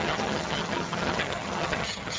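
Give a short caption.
Volvo EC210B excavator's diesel engine running steadily while the machine digs, with a continuous clatter of small knocks from the working machinery.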